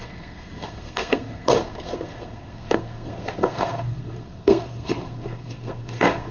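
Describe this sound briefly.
Irregular light clicks and taps of embroidery floss and floss storage bins being handled and sorted, a dozen or so.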